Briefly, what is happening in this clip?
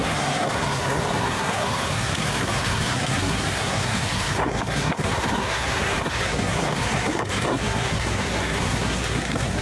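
The Ford 302 V8 of a 1951 Ford F-1 pickup idling steadily.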